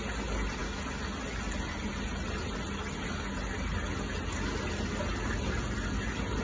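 Steady background noise: a low rumble under an even hiss, with no distinct events.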